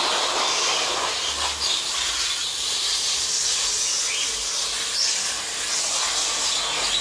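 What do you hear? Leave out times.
Jet of water hissing and splashing as palm fronds are washed clean for nesting material, unsteady as the spray moves over them. Small birds chirp in the background.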